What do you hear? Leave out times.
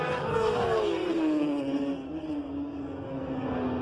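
Superbike racing motorcycles passing at high speed in three waves, each screaming engine note falling in pitch as the bikes go by, with several bikes overlapping in the first wave.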